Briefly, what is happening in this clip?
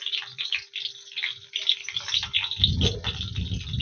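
Marinated fish pieces, green chillies and curry leaves sizzling and crackling in hot mustard oil on an iron tawa, with lots of small pops.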